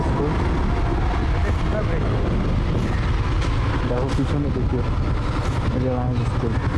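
Motorcycle ride heard from the bike itself: a steady engine and road rumble with heavy wind noise on the on-board microphone.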